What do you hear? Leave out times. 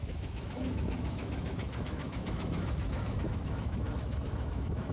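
Veteran car's engine running, heard on board over road noise.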